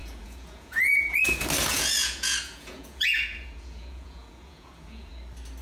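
Cockatiel calling: two short rising chirps about a second in, a harsher, noisier call right after, then one loud falling whistle a little after three seconds.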